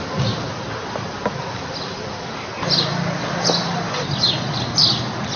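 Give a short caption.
After a brief dead silence, outdoor background noise with birds chirping.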